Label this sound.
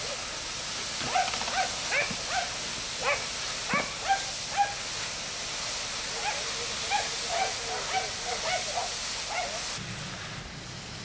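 fire steam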